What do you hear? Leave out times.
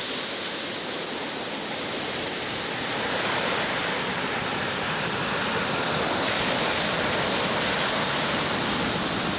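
Pacific surf on a sandy beach: waves breaking and washing up the shore in a steady rush.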